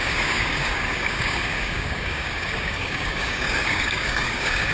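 Steady rush of shallow river water flowing over a riffle around a kayak, with a couple of faint splashes or ticks from the paddle.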